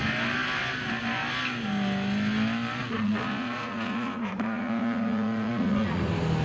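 Competition car engine held at high revs, its pitch dipping briefly a couple of times and falling away near the end.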